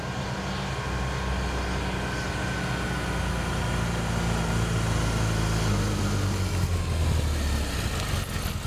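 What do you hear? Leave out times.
BMW R1200GS motorcycle's flat-twin boxer engine running as the bike rides slowly up the road toward the listener, getting louder as it approaches.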